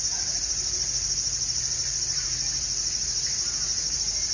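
A chorus of summer cicadas: a steady, shrill high-pitched buzz, with a low steady hum beneath it.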